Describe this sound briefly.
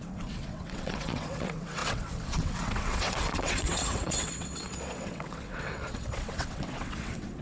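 Scattered scrapes, taps and sharp clicks of a rock climber moving on the wall and handling rope and climbing gear.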